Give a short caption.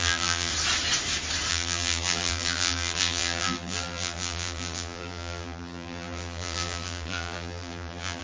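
Emery cloth scrubbed back and forth on copper pipe ends in rapid strokes, cleaning the old pipe to bright metal so the solder will take.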